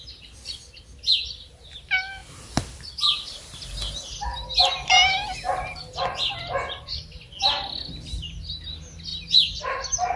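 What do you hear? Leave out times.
Small birds chirping.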